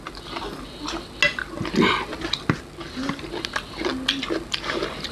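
Eating sounds of two people eating rice and meat curry with their hands: fingers working food on a steel plate and a ceramic plate, and chewing, with scattered sharp clicks on the plates, one loud click about a second in.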